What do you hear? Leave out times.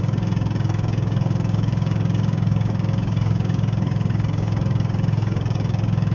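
Outrigger boat's engine running steadily under way, a constant low drone, with water rushing and splashing along the hull and outrigger float.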